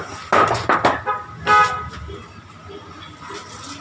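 Packaging and parts of an audio-gear box being handled in a few short rustling bursts, followed about one and a half seconds in by a brief honk-like tone.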